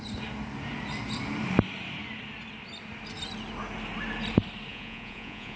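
Iveco Stralis garbage truck running some way off down the street, a steady low engine hum, with birds chirping. Two sharp knocks stand out, about one and a half seconds in and again near the end.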